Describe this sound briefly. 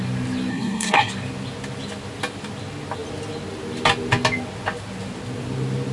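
Sugar glider moving about on the box floor: scattered sharp clicks and taps of its feet and claws.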